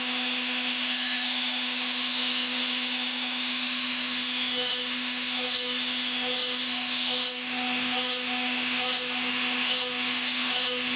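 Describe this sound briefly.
CNC router spindle running with a steady motor tone while a small end mill cuts an aluminium gear, with the hiss and chatter of the cut. The cutting sound shifts a few times as the tool moves in and out of the work.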